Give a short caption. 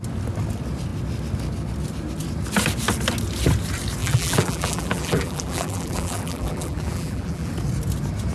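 Hands rubbing spice seasoning into raw bream on a steel tray: irregular bouts of rasping, rubbing noise with a few sharp clicks against the tray.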